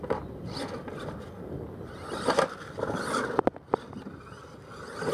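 Radio-controlled monster truck driving on a dirt course, its tyres scrabbling and sliding in loose dirt, with several thumps and knocks as it lands jumps and bounces. The sharpest is a pair of clicks about three and a half seconds in.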